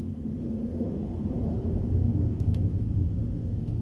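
A low, steady rumble with a couple of faint clicks.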